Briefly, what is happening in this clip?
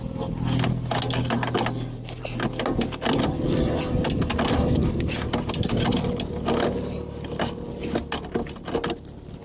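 Hand socket ratchet clicking in short back-and-forth strokes as a bolt is wound, with a few louder metallic knocks.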